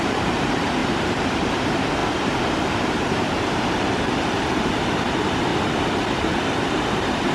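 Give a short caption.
Waterfall rushing steadily and loudly, whitewater pouring over dark rock ledges in an even, unbroken wash of noise.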